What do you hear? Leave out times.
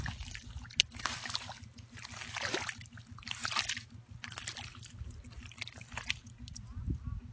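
Wet mud being dug and squelched through by hand, with water trickling and dripping.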